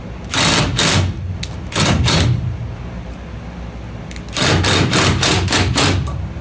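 Cordless impact driver hammering a screw up through a fan bracket into an aluminum patio-cover fan beam. It rattles in three bursts: two short ones, then a longer run near the end as the screw seats.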